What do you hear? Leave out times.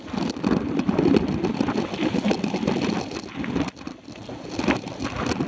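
Riding noise of a mountain bike on a dirt road, picked up by a camera on the handlebars: wind buffeting the microphone and tyres rumbling over the dirt, with frequent rattles and knocks from bumps.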